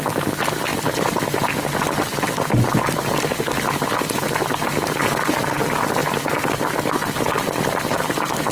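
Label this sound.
boiling soup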